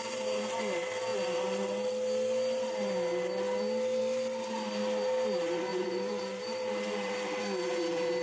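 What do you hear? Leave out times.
Bissell PowerForce Helix upright vacuum cleaner running on carpet: a steady motor hum.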